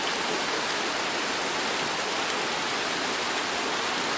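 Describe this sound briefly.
Heavy tropical rain pouring down steadily onto pavement and plants: a dense, even hiss that does not let up.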